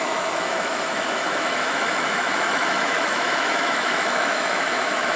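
Diesel engine of a heavily loaded UD Trucks Quester tractor-trailer working under load as the truck approaches. A loud, steady engine-and-tyre noise with a faint held engine note.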